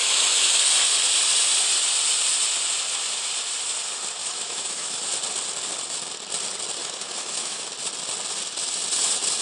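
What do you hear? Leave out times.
Category 1 ground fountain firework spraying sparks with a steady hiss.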